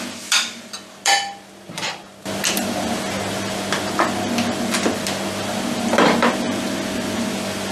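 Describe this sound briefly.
Metal spoon scraping and knocking against an aluminium bowl of mashed raspberries, and light plastic food containers clattering as they are handled and filled, in irregular bursts of clicks and scrapes.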